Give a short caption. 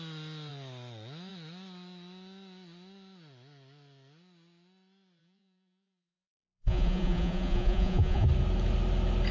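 Two-stroke chainsaw cutting into a large poplar's trunk.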